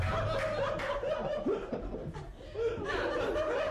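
Several people laughing, in a burst that dips about halfway through and then swells again.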